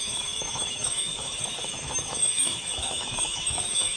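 Shod hooves of several ridden horses clip-clopping at a walk on an asphalt street, an uneven patter of knocks, over a steady high-pitched ringing.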